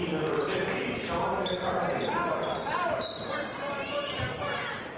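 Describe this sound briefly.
A basketball dribbled on a hardwood gym court, with quick knocks and squeaks, amid indistinct shouting and chatter from players and spectators echoing in a large hall.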